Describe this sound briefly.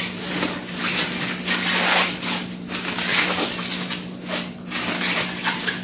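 Thin plastic bag crinkling and rustling in irregular bursts as it is twisted and knotted shut around a load of blanched chayote pieces.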